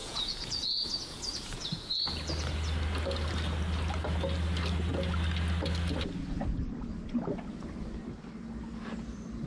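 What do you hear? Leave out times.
Outdoor ambience on a small boat on a river.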